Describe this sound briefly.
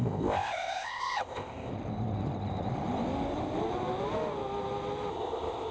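FPV quadcopter's brushless motors and propellers whining from its onboard camera, the pitch sweeping up and down with the throttle, with about four short drops where the throttle is chopped.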